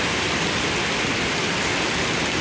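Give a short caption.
Muddy stream in spate after heavy rain, rushing and churning over rocks: a steady, loud rush of water.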